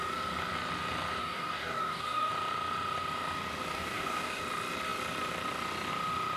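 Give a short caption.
Handheld percussion massage gun running against a person's back: a steady, even, high motor whine over the fast, continuous hammering of its head.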